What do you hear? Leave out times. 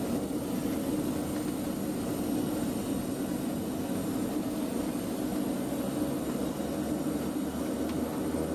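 LET L-410 turboprop's Walter M601E engine and propeller running steadily, heard from inside the cabin.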